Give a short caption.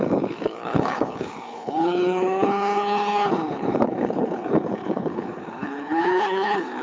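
Radio-controlled speedboat's motor running at high revs.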